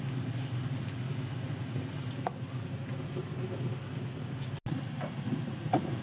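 Kitchen extractor hood fan running with a steady hum, with a few light clicks of a utensil against cookware. The sound cuts out for an instant about four and a half seconds in.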